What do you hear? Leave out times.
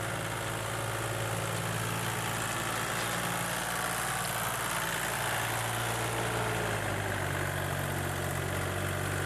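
Kubota compact tractor's small diesel engine running steadily while pulling a harrow through a wet rice field.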